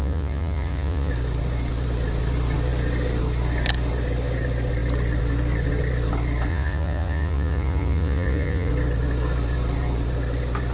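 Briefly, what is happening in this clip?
A sportfishing boat's engine running steadily: a constant low hum with an unchanging pitch.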